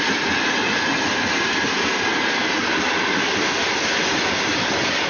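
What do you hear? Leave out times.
Freight train of open gondola wagons rolling past close by: a steady rumble and clatter of steel wheels and bogies on the rails, with a faint steady ringing tone above it.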